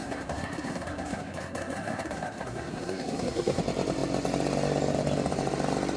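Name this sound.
snowmobile engine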